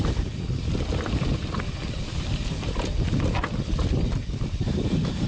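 Mountain bike rolling over a rocky gravel trail: a steady rush of wind on the microphone, with tyre crunch and frequent short clicks and rattles from the bike over the stones.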